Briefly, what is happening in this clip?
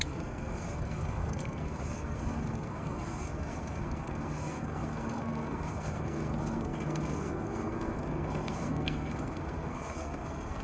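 Steady wind and rolling noise of a bicycle ride picked up by a chest-mounted action camera.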